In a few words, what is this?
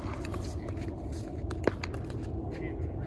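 pickleball paddle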